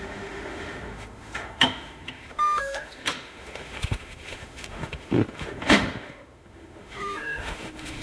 Santocka, Szczecin, Poland
ATM + Street Noise.